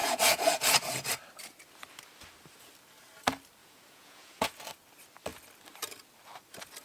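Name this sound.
hand saw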